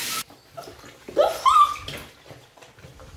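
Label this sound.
shower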